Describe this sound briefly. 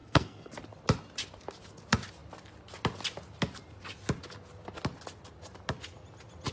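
A basketball being dribbled on a concrete driveway.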